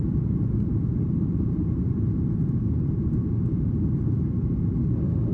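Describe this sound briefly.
Boeing 737-800 cabin noise: a loud, steady low rumble from the CFM56 turbofan engines and the airflow over the fuselage, with a faint steady hum above it.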